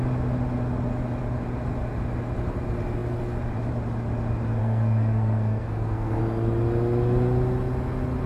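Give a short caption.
Suzuki GSR750's inline-four engine through a Fuel Diablo stainless micro slip-on exhaust with the dB-killer fitted, running at a steady road-speed cruise.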